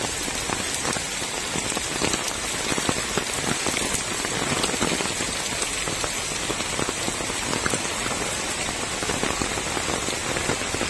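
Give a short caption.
Heavy rain falling steadily on paving, puddles and wet soil, an even, unbroken hiss.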